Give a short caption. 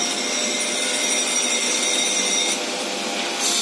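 Woodworking saw cutting wooden boards over the steady running of factory machinery.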